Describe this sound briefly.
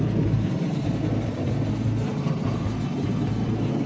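Electric train running along the line, heard from inside the front car: a steady rumble of wheels on rail with a low motor hum.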